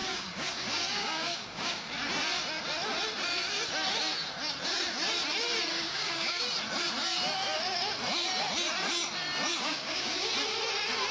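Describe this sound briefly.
Several 1/8-scale nitro RC buggies racing at once, their small glow-fuel engines whining and revving up and down without pause as they brake and accelerate through the corners.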